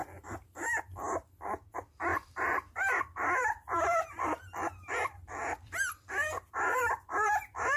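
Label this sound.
puppy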